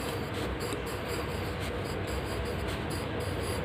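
Pencil scratching on ruled notebook paper as a word is written out in cursive, quiet and steady.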